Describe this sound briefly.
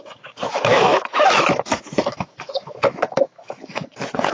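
Small cardboard box being opened and handled, and a baseball sealed in a plastic bag drawn out of it: irregular rustling, scraping and crinkling of cardboard and plastic.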